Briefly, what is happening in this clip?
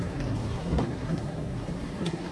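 Wind rumbling on the microphone and water rushing and slapping against the hull of a boat running across choppy water.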